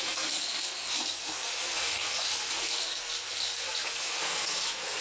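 Water running steadily through a sluice box, with irregular splashes as a hand scoops wet sand from a bucket of water.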